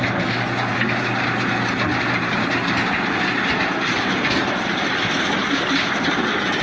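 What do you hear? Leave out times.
Tractor-drawn stone-picking machinery working a field: a steady tractor engine note under continuous rattling and scraping of stones and soil through the machine.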